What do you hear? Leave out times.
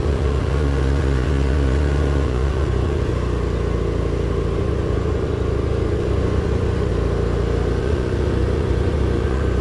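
Modified off-road lawn tractor's small engine running steadily, its speed wavering slightly up and down.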